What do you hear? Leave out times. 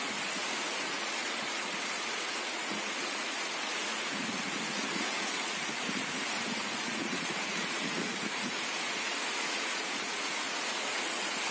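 Steady rain falling, with drops striking an umbrella held overhead.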